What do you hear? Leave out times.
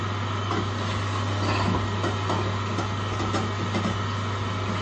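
Angel twin-gear slow juicer running with a steady low hum, with scattered light crunches and clicks as produce is pushed down its feed chute with a wooden plunger.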